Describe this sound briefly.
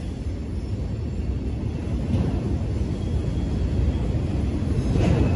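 Freight cars of a mixed-freight (manifest) train rolling past.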